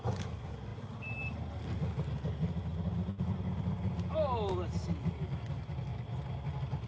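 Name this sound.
outboard motor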